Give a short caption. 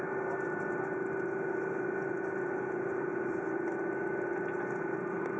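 Airbus A330 jet engines running at low taxi power, heard inside the cabin over the wing: a steady low hum and a higher whine over rolling noise.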